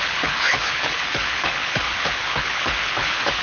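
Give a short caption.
Steady rain falling.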